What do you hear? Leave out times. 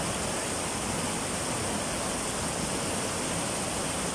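Waterfall cascade: shallow whitewater rushing steadily over a smooth rock slope.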